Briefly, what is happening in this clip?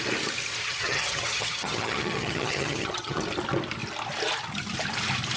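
Water running and splashing in a plastic washbasin as a plush toy is hand-washed.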